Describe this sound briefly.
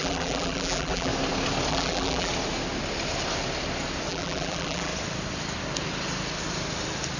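Steady outdoor background noise of road traffic, a continuous hiss with a faint low engine hum that comes and goes.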